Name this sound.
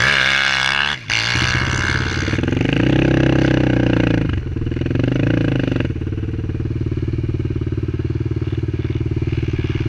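quad engine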